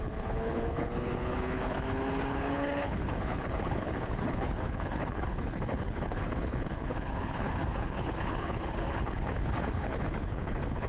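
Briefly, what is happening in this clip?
Honda CB600FS's inline-four engine running at road speed under a heavy rush of wind noise. The engine note sags a little.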